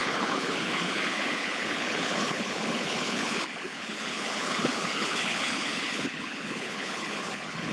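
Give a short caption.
Steady outdoor background hiss like wind through foliage and over the microphone.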